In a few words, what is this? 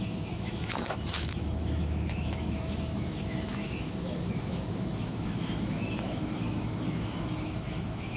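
jet airliner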